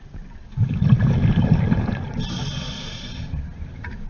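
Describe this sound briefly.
Scuba diver breathing through a regulator underwater.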